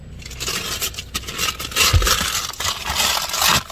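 Christmas wrapping paper being torn and crumpled by hand as a gift is unwrapped. The rustling starts about half a second in, with the loudest rips about two seconds in and again shortly before the end.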